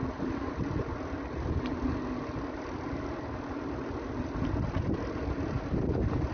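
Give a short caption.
Wind buffeting the microphone of a camera moving along on a bicycle, mixed with the rumble of tyres rolling on an asphalt path, rising and falling in gusts.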